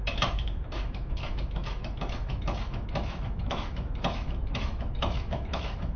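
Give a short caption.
Hand ratchet wrench clicking as bolts are run in on a brake caliper bracket.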